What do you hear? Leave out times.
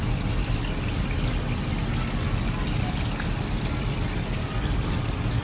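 Water pouring in a steady stream, rinsing a mountain bike after a wash.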